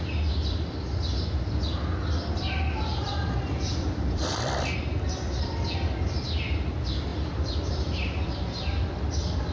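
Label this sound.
bird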